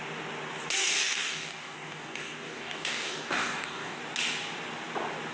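Bamboo kendo shinai striking in sparring practice: a string of sharp cracks, the first and loudest about half a second in.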